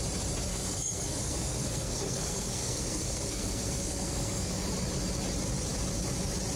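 Bizon combine harvester's diesel engine and threshing machinery running steadily while the unloading auger empties grain into a trailer, heard from inside the cab.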